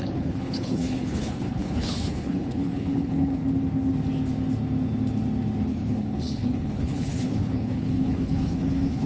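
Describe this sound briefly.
Alexander Dennis Enviro 300 single-deck bus's diesel engine running under way, heard from inside the saloon: a steady low drone with a whine over it, the whine that bus fans call a hoover. Occasional short clicks and rattles come through it.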